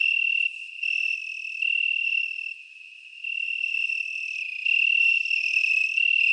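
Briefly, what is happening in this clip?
Chirping insect.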